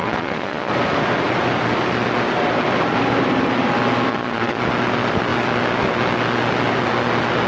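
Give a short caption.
CB radio receiver hissing with band static, weak garbled voices coming and going in the noise.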